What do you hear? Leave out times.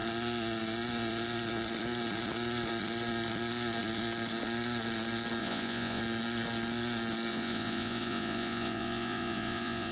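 Automatic longitudinal seam butt welding machine running an arc weld along a steel sheet: a steady, even buzzing hum with a thin high whine above it.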